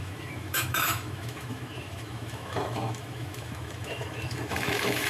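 Two sharp clinks of metal kitchenware about a second in. Near the end, boiled kidney beans pour from a metal bowl into the kadhai of fried masala with a rising hiss.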